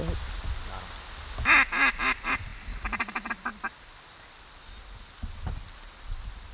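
Ducks quacking: a run of about five loud quacks about one and a half seconds in, followed straight away by a quicker run of short quacks.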